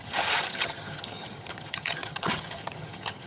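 A folding knife's blade is stabbed into a weathered wooden board with one sharp, loud strike about two and a half seconds in. Before it there is a short rustle and a few small clicks.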